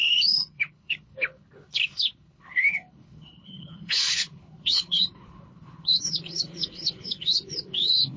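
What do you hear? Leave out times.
Oriental magpie-robin (kacer) singing energetically: a varied string of loud whistles, sharp notes and several fast rattling trill phrases, over a faint low hum.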